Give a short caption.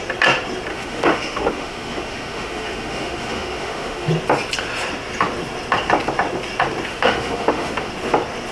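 Phillips screwdriver working the small screws out of a 1967 Mustang's metal instrument cluster and bezel, with irregular sharp metallic clicks and clinks as the screws, tool and cluster are handled on a tabletop.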